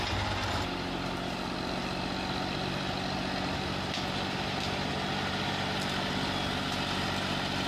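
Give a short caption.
Tractor diesel engine running under load as it drives a rear-mounted rotary tiller through the soil and plant stalks.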